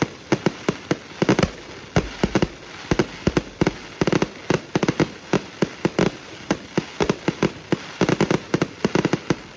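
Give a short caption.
Fireworks firing in quick volleys.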